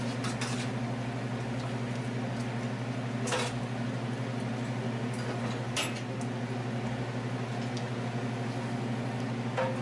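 A steady low mechanical hum from a kitchen appliance motor, with a few light metal clicks and clinks as steel tongs and a steel tray are handled.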